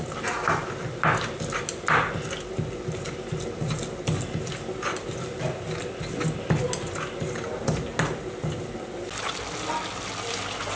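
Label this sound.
grinding stone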